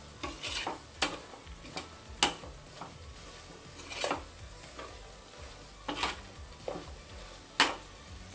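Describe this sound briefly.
Slotted metal spoon stirring spice powders into a sizzling onion-tomato masala in a metal pot, with irregular clinks and scrapes against the pot.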